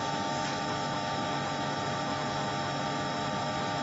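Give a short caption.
Steady electrical hum with a buzz.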